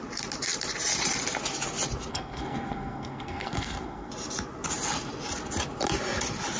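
Plastic card sleeve crinkling and scraping as a trading card is worked into it by hand, in a faint run of small crackles and clicks with one sharp click a little after five and a half seconds in.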